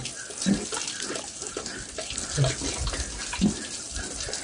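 Water sloshing and splashing as a pregnant sow drinks, with a few short, low sounds from the pig at intervals.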